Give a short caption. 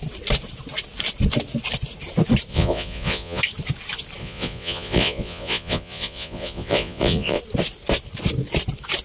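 Hands working a soft, sticky semolina bread dough.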